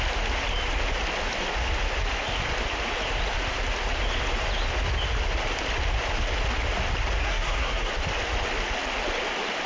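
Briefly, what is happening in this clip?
Steady rushing noise like a nearby creek running.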